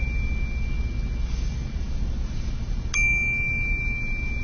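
Metal tuning fork ringing with a single high steady tone that slowly fades. It is struck again about three seconds in with a sharp clink and rings on.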